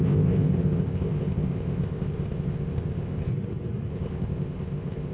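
Passenger airliner cabin noise on final approach: a steady, loud drone of engines and airflow heard from a window seat, with a low hum running under it.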